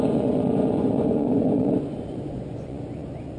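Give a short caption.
Light spinning reel being cranked on a lure retrieve.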